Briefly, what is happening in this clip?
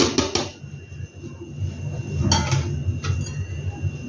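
Kitchen bowl and spoon clinking and knocking as they are handled.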